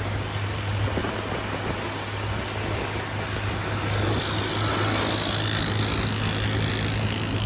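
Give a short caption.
Motorcycle riding at highway speed: a steady low engine drone under a wash of wind and road noise, with surrounding traffic.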